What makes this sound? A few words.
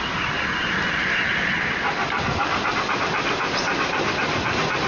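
animal call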